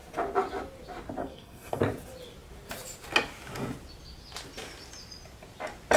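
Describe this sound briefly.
Scattered light knocks and clatter of wood pieces and tools being handled at a workbench, with no saw running.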